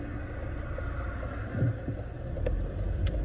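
Car engine and cabin rumble heard from inside the car, a steady low drone that grows louder near the end. A few light clicks and rustles sound over it, the loudest just after the start and near the end.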